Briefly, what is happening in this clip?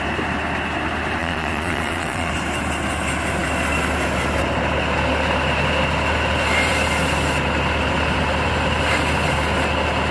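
Belarus tractor diesel engine running steadily, driving a belt-driven band saw that is cutting wood.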